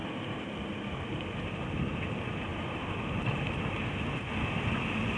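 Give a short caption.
Riding noise picked up by a camera mounted on a cruiser bicycle rolling along a paved path.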